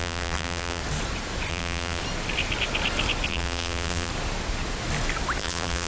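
Steady low outdoor background noise beside a lake, with a quick run of about eight high pips in under a second near the middle and a sharp click near the end from the handled fishing rod and reel.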